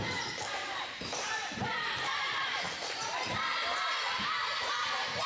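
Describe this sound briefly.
Gym noise during a youth basketball game: players and spectators shouting and calling out in a large, echoing hall, with the sharp bounces of a basketball on the hardwood floor.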